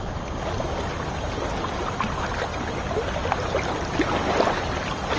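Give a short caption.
Steady watery hiss and gurgle of dental suction, with short scrapes now and then as a hand scaler works black smoker's tartar off the lower front teeth.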